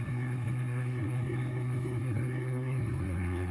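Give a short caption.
Honda VTR1000 V-twin engine running under load, heard from onboard the moving motorcycle.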